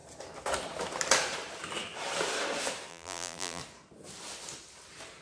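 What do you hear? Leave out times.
Clear plastic blister packaging sliding out of a cardboard box and being handled: uneven bursts of scraping, rustling and crackling plastic, with sharp clicks.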